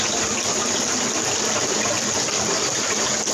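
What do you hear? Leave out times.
Steady rush of river water running, an even noise with no breaks.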